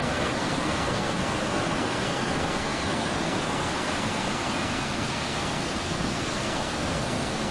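Small waterfall and stream: water rushing in a steady, even roar.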